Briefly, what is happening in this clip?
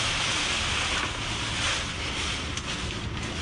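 Trash being rummaged in a metal dumpster: plastic bags and cardboard rustling and shifting.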